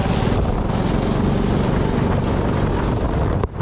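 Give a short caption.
Go-kart engine running continuously under power, its pitch shifting a little with speed, mixed with heavy wind noise on the microphone.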